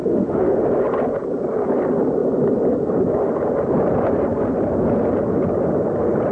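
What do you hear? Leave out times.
Steady, loud rush of water churning at a low-head dam, heard through an onboard camera in a canoe as it goes over the dam and is pulled under.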